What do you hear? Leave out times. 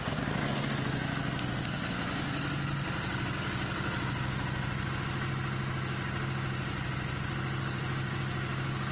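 2009 Kawasaki Vulcan 900 Classic's V-twin engine idling steadily.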